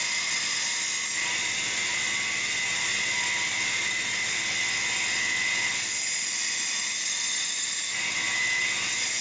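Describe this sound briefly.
Power grinder running steadily with a high whine, grinding a hardened steel file blade in spells, with the grinding sound changing as the steel is pressed on and lifted off.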